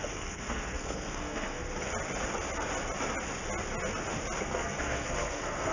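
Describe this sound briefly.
Servo-driven horizontal flow wrapper running, a steady mechanical hiss with faint scattered ticks over factory-floor noise.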